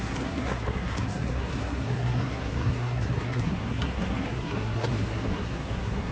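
A big truck's engine running steadily in the background, a low even drone. Over it come a few small clicks from a German Shepherd licking and chewing raw food in a stainless steel bowl.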